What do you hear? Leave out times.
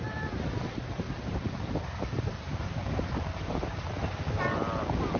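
Tour boat underway.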